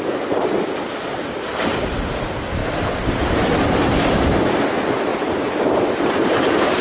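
Ocean surf breaking, a rushing wash that swells and eases, with gusty wind buffeting the microphone.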